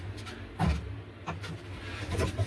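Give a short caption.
Hands handling brass ball valves on PEX water lines: scattered knocks and clicks.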